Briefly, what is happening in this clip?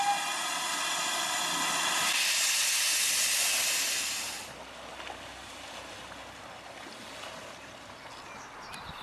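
Steam locomotive whistle blowing a long steady note.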